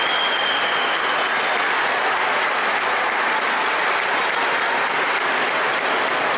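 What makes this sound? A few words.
applause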